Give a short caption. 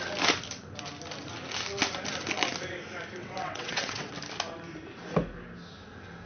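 Clear plastic wrapping on a box of baseball cards crinkling and tearing as it is handled and pulled off, with irregular crackles and a few louder rustles.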